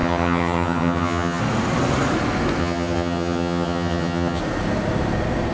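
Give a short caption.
Road traffic noise.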